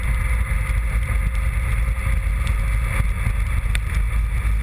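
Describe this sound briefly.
Honda VFR750's V4 engine running steadily at cruising speed, its pitch wavering only slightly, under a heavy constant low rumble.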